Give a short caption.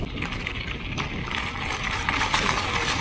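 Mountain bike tyres crunching and crackling over loose gravel, with wind rumble on the microphone.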